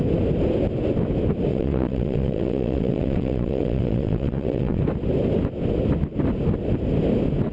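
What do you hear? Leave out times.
Wind buffeting a bike-mounted GoPro microphone while coasting fast downhill on a Brompton folding bike: a loud, steady, low rumble with a few faint ticks from the road.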